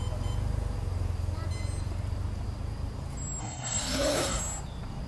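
An electric model aircraft's motor and speed controller briefly run up and back down about three and a half seconds in: a whine that rises and then falls over a rush of noise, lasting about a second and a half. A low wind rumble comes before it.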